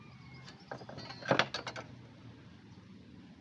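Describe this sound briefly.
Wooden boards and a steel try square being handled on a workbench: a few light taps and knocks.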